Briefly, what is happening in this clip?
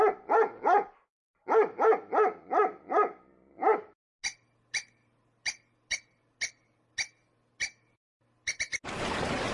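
A run of separate animal sounds: two arching pitched calls.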